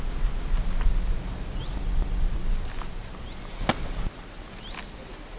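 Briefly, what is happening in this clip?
Machete chopping into green coconut husks.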